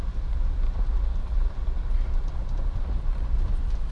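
Steady low rumble of a 2020 Jeep Wrangler driving on a gravel road: tyre and engine noise heard from inside the cabin.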